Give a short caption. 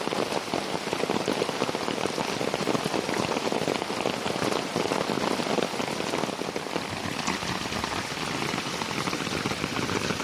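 Rain falling steadily, a dense spray of countless drops with no pause.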